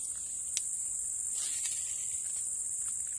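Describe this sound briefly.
Steady, high-pitched chorus of insects such as crickets or cicadas.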